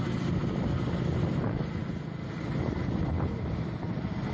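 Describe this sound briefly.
Helicopter rotors and turbine engines running steadily as the helicopter hovers overhead lifting a steel lattice transmission tower on a long sling line.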